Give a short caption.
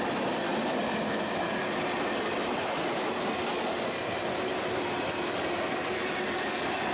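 Norfolk Southern freight train's lead locomotive, an EMD SD70ACe, sounding its horn for a grade crossing.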